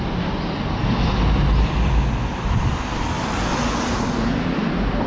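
Road traffic noise from the street beside the sidewalk, with wind buffeting the microphone in a low rumble, strongest about two seconds in. A hiss swells toward the end and fades.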